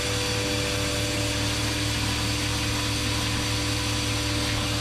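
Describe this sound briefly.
Grain vacuum running steadily while pulling soybeans out of a bin: a constant mechanical drone with a steady multi-tone whine.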